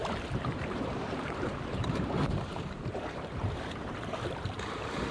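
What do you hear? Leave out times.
Wind buffeting the microphone over small waves washing and sloshing around a plastic fishing kayak in the shallow surf.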